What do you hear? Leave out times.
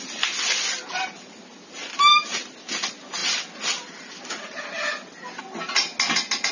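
Coconut husk being pried on a fixed husking spike and torn away by hand: a run of irregular rasping rips and fibrous tearing.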